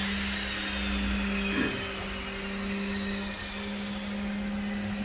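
Steady low electrical or motor hum, with faint high whining tones that slowly fall in pitch.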